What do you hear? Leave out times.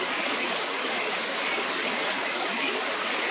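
Steady rushing of flowing stream water, an even hiss with no breaks, with a thin steady high tone over it.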